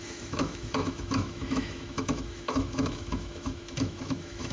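Irregular light clicks and taps of a tool against small metal parts as a screw and bracket are worked loose at the end of a vintage stereo receiver's dial assembly, over a faint steady hum.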